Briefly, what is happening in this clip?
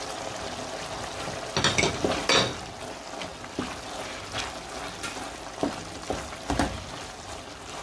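Pot of meat and potato filling bubbling on the stove.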